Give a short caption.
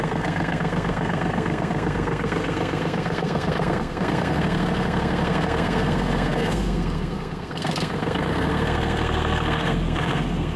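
Kubota L1-series tractor's diesel engine idling steadily just after a cold morning start.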